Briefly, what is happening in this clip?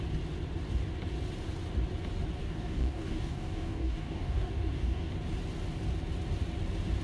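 Steady road and tyre noise on a wet highway, heard inside the cabin of a Tesla electric car: a low rumble with a faint hiss and a steady faint hum.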